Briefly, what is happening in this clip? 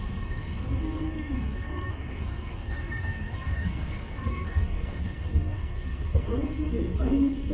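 Escalator running: a steady low mechanical hum with faint steady whine tones, heard while riding the steps up.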